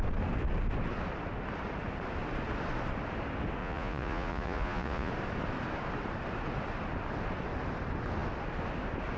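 Wind rushing over the microphone of a rider-mounted camera on a galloping horse: a steady rush of noise, with heavy low buffeting in the first second.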